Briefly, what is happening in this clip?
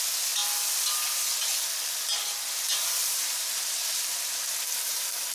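Prawns and garlic sizzling in hot oil in a wok, a steady hiss with sharp clicks of a metal spatula against the wok.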